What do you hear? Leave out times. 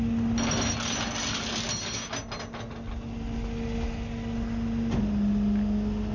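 A Freightliner M2 rollback tow truck's engine running with the bed hydraulics working as the Jerr-Dan bed is tilted and slid back.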